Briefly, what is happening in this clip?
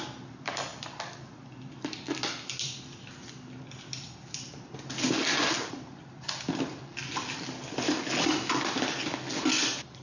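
Rustling, clicks and light clattering of belongings being handled and packed into a bag.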